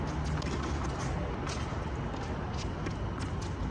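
Tennis ball struck by rackets and bouncing on a hard court during a rally: a sharp pop about half a second in and another near the end, with fainter hits and bounces between, over a steady low hum.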